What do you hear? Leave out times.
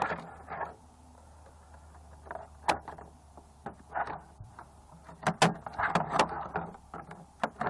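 Wire snips clipping wires inside a battery backup unit while its plastic case is handled: a run of sharp clicks and knocks with rustling.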